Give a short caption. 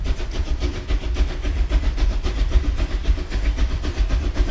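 Replica Leviathan steam locomotive running.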